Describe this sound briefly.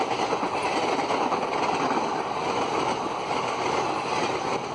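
Passenger train's coaches rushing past at speed.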